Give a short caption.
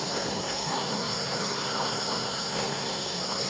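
Steady, high-pitched chorus of insects, a continuous buzz that does not change.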